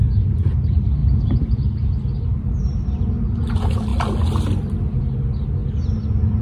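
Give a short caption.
Outdoor pond-side ambience.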